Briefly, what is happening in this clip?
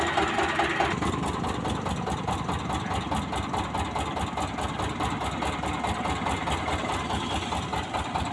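Small stationary diesel engine driving a roller sugarcane crusher, running with a fast, even chugging.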